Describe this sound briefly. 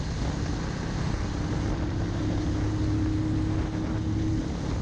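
Benelli Motobi 200 Evo's single-cylinder engine running steadily at a road cruise, with wind noise on the microphone.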